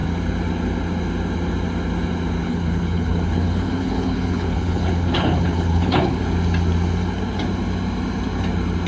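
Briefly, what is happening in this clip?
Diesel engine of heavy earthmoving machinery running steadily, its note rising and falling a little with load, with a few sharp metallic knocks scattered through it.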